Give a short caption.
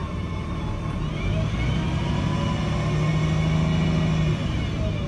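MAN NL223 city bus's diesel engine heard from inside the passenger cabin: running steadily at idle.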